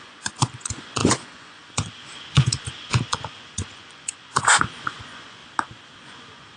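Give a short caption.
Typing on a computer keyboard: sharp key clicks in short, irregular runs with pauses between them, as figures are keyed in.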